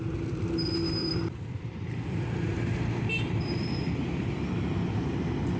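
A low, steady engine rumble, with two brief high-pitched tones over it.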